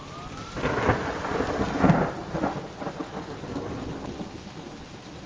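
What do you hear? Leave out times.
An emergency-vehicle siren wails up and down in slow cycles over steady rain.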